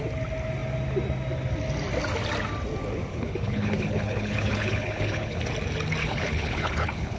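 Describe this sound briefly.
Small waves lapping on a sandy shore.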